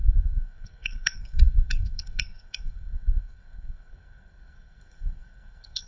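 Computer keyboard keys clicking as a word is typed: a quick run of about a dozen keystrokes over roughly two seconds, starting about half a second in, then a couple more keystrokes near the end. Dull low thumps sound underneath.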